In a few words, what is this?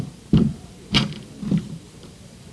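paper rustling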